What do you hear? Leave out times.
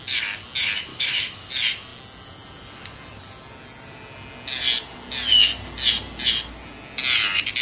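Electric nail drill filing gel off fingernails in short repeated passes, each touch of the bit a brief high-pitched grinding buzz over the motor's faint steady whine.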